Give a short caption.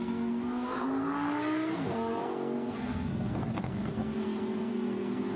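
Several supercar engines, the Mercedes-AMG One's among them, run steadily at low speed.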